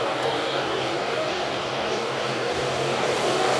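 Dirt late model race cars with GM 602 crate V8 engines running at speed around a dirt oval, a steady engine drone that grows a little louder near the end.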